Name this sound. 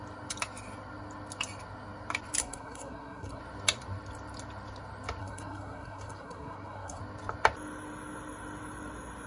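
stirring pot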